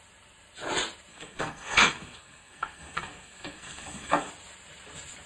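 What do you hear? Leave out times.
A door being opened.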